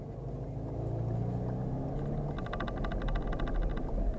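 2018 Skoda Octavia RS 4x4's 2.0 TDI diesel engine (184 PS) pulling the car away, heard from inside the cabin: its note rises steadily, then falls away about halfway through over a steady low road rumble. A fast, even ticking joins about two seconds in.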